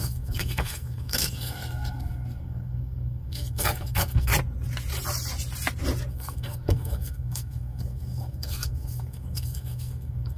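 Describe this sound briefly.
Paper being torn by hand in a series of short tears, with paper handling and rustling between them.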